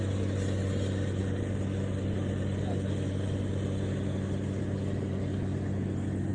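Truck-mounted borehole drilling rig running with a steady engine drone that holds one pitch, while water and rock cuttings spray out around the drill pipe.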